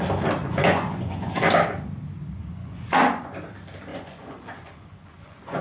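Hard plastic knocks and scraping as a pleated cartridge filter is pushed and twisted onto the motor head of a Titan TTB350VAC wet & dry vacuum cleaner. Four sharp knocks come in the first three and a half seconds, then quieter handling with one light knock near the end.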